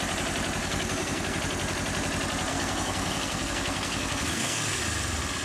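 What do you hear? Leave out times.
Kawasaki Ninja 400's parallel-twin engine idling steadily through its stock exhaust.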